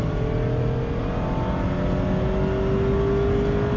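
The 2019 Mazda MX-5 Miata's 2.0-litre inline-four, heard inside the cabin, pulls hard under acceleration with its note climbing. The pitch steps down about two seconds in, then climbs again, over steady road and tyre noise.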